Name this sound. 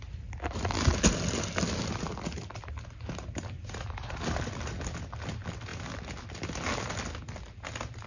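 cat tunnel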